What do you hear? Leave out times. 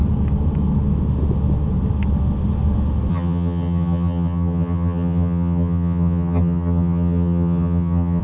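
Passenger train running, heard from inside the carriage: a steady rumble with a faint hum and a few light clicks.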